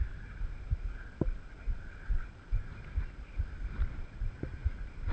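Irregular low thumps and knocks from footsteps and handling of the camera while walking, with a couple of sharp clicks, the louder one near the end, over a steady background hiss.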